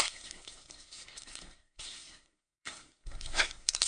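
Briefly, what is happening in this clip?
Yellow kraft paper envelope being torn open and handled, paper tearing and crinkling in several bursts as the card in its holder is pulled out.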